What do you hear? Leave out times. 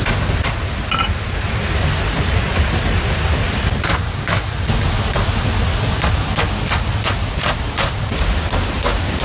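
Sharp knocks of a tool striking wood, in two runs: a sparse run of about eight strikes.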